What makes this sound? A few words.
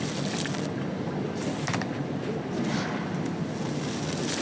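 sand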